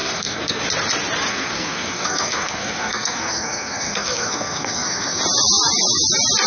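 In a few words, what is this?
grill sizzling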